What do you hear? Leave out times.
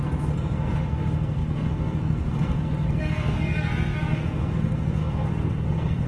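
KiHa 75 diesel railcar running at speed, a steady low rumble of engine and wheels on the rails.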